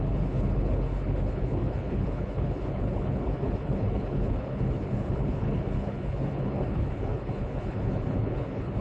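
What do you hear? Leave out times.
A car driving along a highway, with steady engine and tyre rumble.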